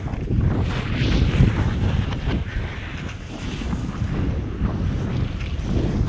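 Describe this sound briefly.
Wind buffeting the microphone of a helmet camera on a downhill ski run.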